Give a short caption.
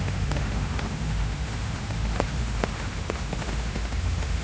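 Steady rain falling on garden plants, with many irregular sharp taps of drops hitting leaves close by over a low rumble.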